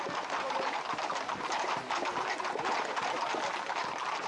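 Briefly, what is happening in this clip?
Hooves of a tight pack of Camargue horses on a dirt track, many overlapping hoofbeats in a dense, continuous clatter.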